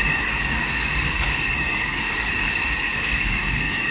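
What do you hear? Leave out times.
Night insects, likely crickets, trilling faintly and steadily.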